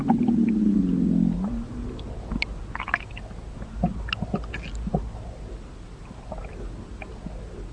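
A long, wavering fart sound that fades out about one and a half seconds in, followed by scattered faint clicks.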